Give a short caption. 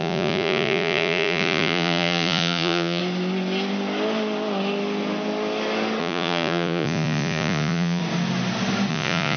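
Historic rally car engines revving hard, the pitch climbing and dropping again and again through gear changes and corners, with some tyre squeal.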